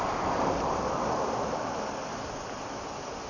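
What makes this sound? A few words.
river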